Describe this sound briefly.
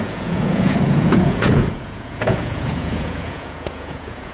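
Hyundai Starex van's sliding side door running along its track.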